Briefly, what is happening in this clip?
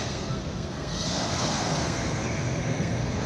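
Small waves breaking and washing up a sandy beach, with wind rumbling on the microphone.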